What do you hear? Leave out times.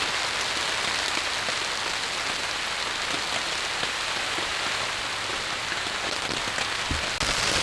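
Heavy rain falling steadily, a dense hiss of drops with no pitch.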